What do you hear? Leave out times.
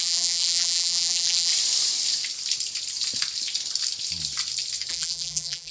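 Car wash water spraying steadily onto a car.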